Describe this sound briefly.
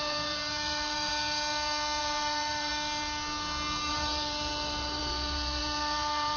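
Small cordless power tool's motor running steadily at a high pitch.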